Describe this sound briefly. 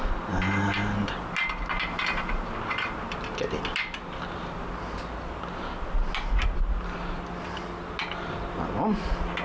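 Irregular metallic clicks and clinks of a spoke key working the spoke nipples of a bicycle wheel, loosening some spokes and tightening others about half a turn at a time to true a buckled wheel.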